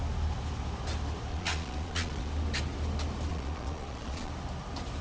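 Chevrolet SSR's 5.3-litre V8 idling steadily, with a few sharp clicks in the middle.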